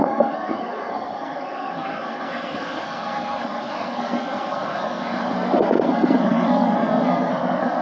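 Distant approaching freight train: a steady rumble and hiss that grows slowly louder, with a few short knocks near the start and again about five and a half seconds in.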